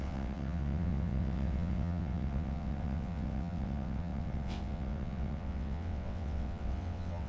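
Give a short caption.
Heavy earthmoving machine's diesel engine running steadily at a constant pitch, with a few faint clicks.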